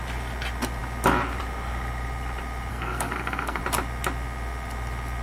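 A few light clicks and taps of a small circuit board and acrylic case parts being handled by hand, one sharper click about a second in and a run of faint ticks a little later, over a steady low hum.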